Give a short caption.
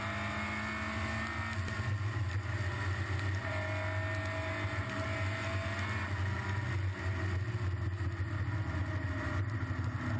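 Triumph Spitfire race car's four-cylinder engine heard from inside the open cockpit, running hard under racing load, its pitch rising as it accelerates and dropping back as it lifts for corners several times.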